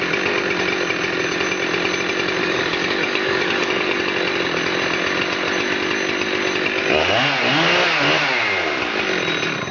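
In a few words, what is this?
chainsaw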